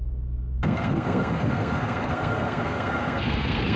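Heavy trucks running, a steady noisy rumble that starts about a second in after a low hum.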